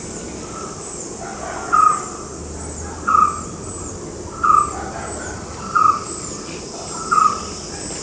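A bird calling: one short note repeated evenly about every second and a third, starting about one and a half seconds in, over faint high chirps that keep repeating in the background.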